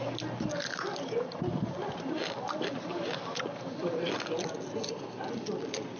Ballantyne East, Charlotte, NC, USA - Audio Documentary, Sense of Places
Cooking with alison and making chicken pasta
16 September 2016